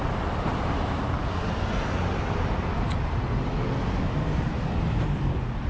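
Steady city street traffic: cars passing on a busy road close by.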